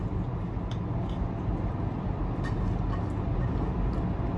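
A few faint, short clicks of metal spoons against ceramic plates while mango sticky rice is eaten, over a steady low room hum.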